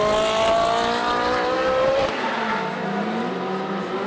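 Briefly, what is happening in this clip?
Ferrari 458 Challenge V8 race engine accelerating hard.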